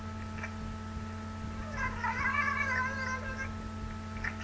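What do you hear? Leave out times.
Tabby cat meowing.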